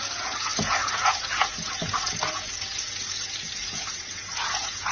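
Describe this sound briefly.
Butter and sugar bubbling and sizzling in a nonstick frying pan as they cook toward caramel, stirred with a silicone spatula. The steady crackling hiss grows slightly louder, with a few knocks and scrapes of the spatula against the pan.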